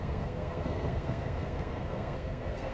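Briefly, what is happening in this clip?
Tobu 10030 series electric train running at speed between stations, a steady noise of wheels on rails and running gear, heard from inside the front car.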